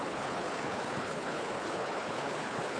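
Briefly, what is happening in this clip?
River rapids, with whitewater rushing steadily over rocks.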